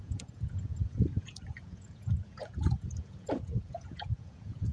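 Water slapping and gurgling against the hull of a small fishing boat in irregular low splashes, with a few faint clicks.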